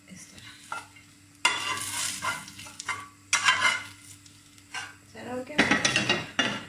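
Hot cooking oil in a steel pot sizzling as it is stirred with a spoon, in three bursts over a faint steady hum.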